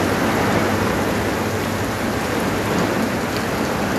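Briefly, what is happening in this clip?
Steady heavy rain falling, a dense even hiss of water on the ground and foliage.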